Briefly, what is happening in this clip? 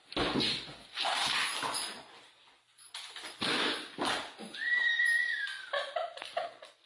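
Large dogs barking in short loud bursts, several times.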